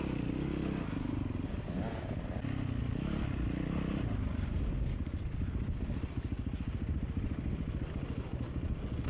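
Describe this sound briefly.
Dirt bike engine revving up and down again and again as it is ridden over rough, rocky trail, heard close up from the rider's helmet.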